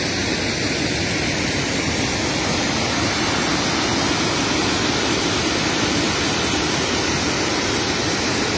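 Steady rushing noise of fast-flowing muddy floodwater, even and unbroken throughout.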